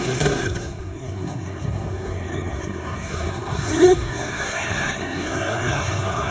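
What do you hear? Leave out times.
Drift cars sliding through a corner.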